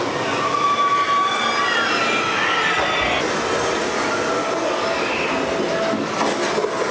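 Haunted-house soundtrack over loudspeakers: a loud, steady wash of noise with high screeching tones that glide up and down.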